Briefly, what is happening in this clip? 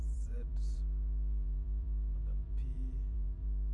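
Steady electrical mains hum, low and constant, with a few short, irregularly spaced clicks and hisses over it.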